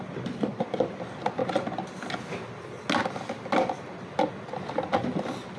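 Scattered plastic clicks and knocks from handling the swing-out filter holder of a Princess drip coffee maker, with a few sharper knocks in the second half.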